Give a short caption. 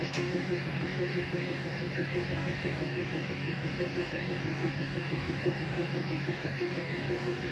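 Locomotive's diesel engine idling steadily with an even, rapid pulse while the train stands stopped.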